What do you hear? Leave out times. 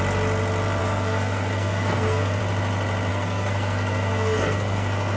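Farm tractor engine idling steadily, with a few light knocks now and then.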